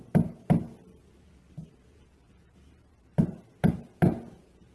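A mallet tapping a lock nut down into the end of a brass tube clamped upright in a bench vise, fitting it just below the rim. Three quick knocks at the start, then three more about three and a half seconds in.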